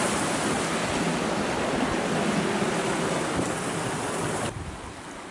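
Waterfall cascading down a steep rock face: a loud, steady rush of falling water that drops suddenly to a softer level about four and a half seconds in.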